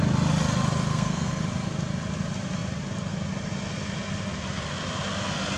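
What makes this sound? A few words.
engine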